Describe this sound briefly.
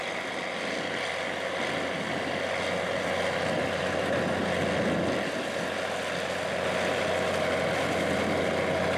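Steiger PTA-325 Panther III tractor's Caterpillar 3406 diesel engine running steadily under load while pulling a strip-till bar.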